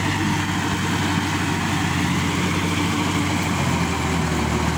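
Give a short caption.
Tractor diesel engine running under load while its PTO-driven rotary implement churns through banana stalks and soil, a dense chopping and grinding over the engine note. The engine pitch dips and recovers a few times as the load changes.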